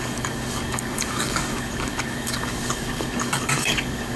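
Soft chewing of a mouthful of kale and tofu salad, with scattered small clicks. Near the end a fork clicks against the plate as it scoops up more food.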